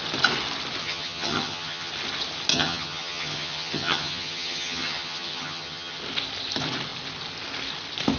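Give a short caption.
Lamb liver adobo sizzling in a wok while a perforated metal spatula stirs it, scraping and clacking against the pan again and again.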